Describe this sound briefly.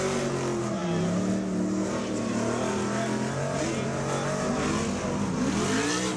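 Off-road car engine revving hard as the car drifts and spins on dirt, its pitch swinging up and down over and over.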